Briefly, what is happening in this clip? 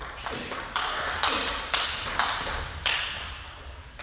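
Table tennis rally.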